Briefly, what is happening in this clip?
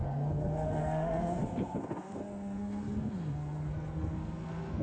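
Rally car engines running hard at high revs as the cars pass on a special stage.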